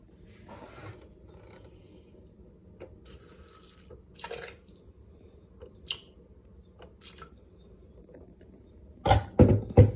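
Water poured in short splashes into the steel mixing bowl of a Thermomix, followed about nine seconds in by a few loud knocks, the loudest sounds here.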